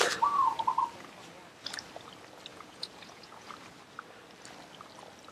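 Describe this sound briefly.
Chunks of potato dropped by hand into a pan of simmering mussaman curry: soft wet plops and light splashes over faint bubbling.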